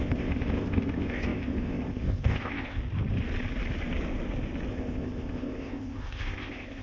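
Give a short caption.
Mountain bike running fast down a dry dirt trail: the tyres rumble over the hardpack and wind buffets the chest-mounted microphone, with the rumble dropping away briefly a few times.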